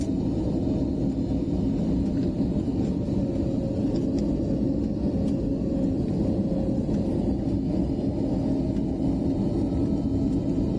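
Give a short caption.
Airliner cabin noise on the descent to landing: a loud, steady low rumble of engines and airflow with a faint constant hum on top.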